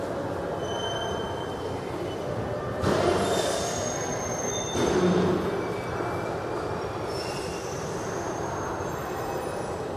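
Subway train running in the station, its steel wheels squealing on the rails in thin high tones over a steady rumble, with two louder swells about two and a half and four and a half seconds in.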